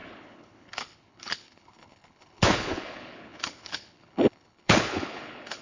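Gunshots, two in a row a little over two seconds apart, each ringing out over about a second. Shorter, fainter cracks come in between: two about a second in, two after the first shot and one after the second.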